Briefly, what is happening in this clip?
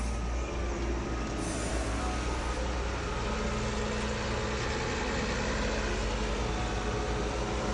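Telehandler's diesel engine running steadily, heard from inside its cab as the machine moves, a low rumble with a pitched note that rises and falls slightly with engine speed.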